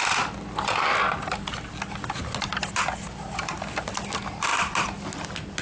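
Irregular plastic clicking and rattling from a toy excavator as its boom and lever are worked by hand, with a few short rustling bursts in between.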